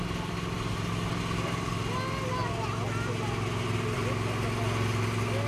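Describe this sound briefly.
Engines of slow-moving parade vehicles running at low, steady revs.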